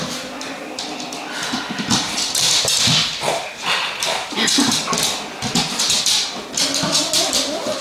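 Beagle puppy scrambling and pouncing on a hardwood floor, its claws clicking and tapping in quick, irregular runs.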